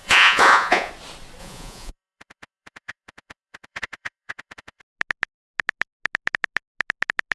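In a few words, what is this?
phone keyboard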